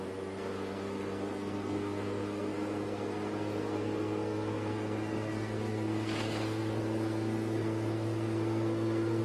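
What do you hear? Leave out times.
A John Deere 200C excavator running a hydraulic grinding head with sharpened teeth, a steady machine hum, cuts into a 14-inch red oak.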